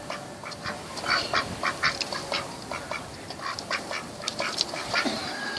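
Mallard drake calling in a run of short quacks.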